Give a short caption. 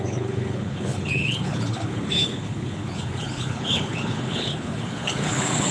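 Steady rumble of road traffic with caged songbirds giving short, scattered chirps and whistles over it.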